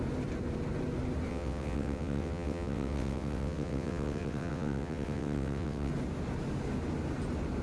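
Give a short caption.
Combine harvester running steadily while harvesting, heard from on board: a loud, even drone of its engine and threshing machinery with a steady low hum.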